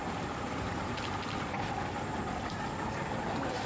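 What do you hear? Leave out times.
Bornean pygmy elephants wading through river water.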